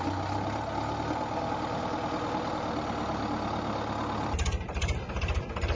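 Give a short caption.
Engine running steadily at idle.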